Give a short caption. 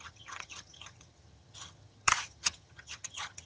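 A ringtail possum chewing cucumber.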